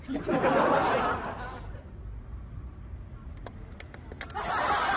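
Laughter, twice: a spell of about a second and a half near the start, then another of similar length about four seconds later.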